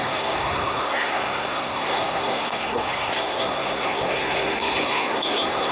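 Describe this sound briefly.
Steady outdoor ambience in a reed marsh: a constant hiss with a few faint bird chirps and occasional light clicks.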